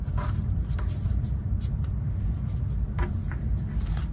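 Light handling sounds of foam spool pads being placed onto the plastic spool pins of an embroidery machine's thread stand: a few scattered soft clicks and rustles over a steady low hum.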